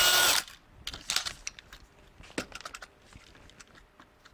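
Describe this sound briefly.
DeWalt cordless drill drilling out the rivets on a Ford Torino shifter plate.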